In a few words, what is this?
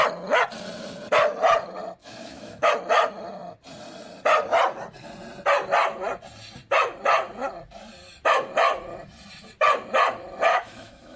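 dog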